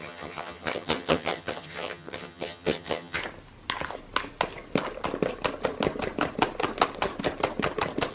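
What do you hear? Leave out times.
A spatula stirring and beating a thick, icing-like paste of white henna, soap chips and hydrogen peroxide in a bowl.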